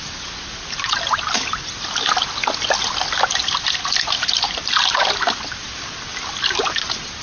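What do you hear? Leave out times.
Green plastic gold pan being swirled and dipped in shallow water.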